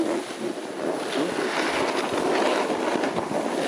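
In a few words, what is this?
wind noise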